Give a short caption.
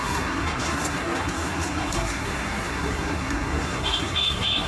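Steady low rumble of city traffic with some wind on the microphone.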